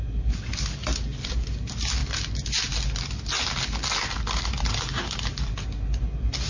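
Foil trading-card pack of Panini Revolution basketball cards being torn open and crumpled by hand: a run of irregular crinkles and rips.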